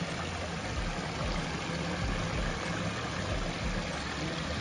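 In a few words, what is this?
water cascade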